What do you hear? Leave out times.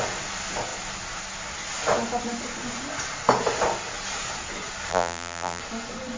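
Onion-tomato masala with spice powders and ginger-garlic paste sizzling in a non-stick kadhai while a spatula stirs it, with irregular scraping taps of the spatula against the pan.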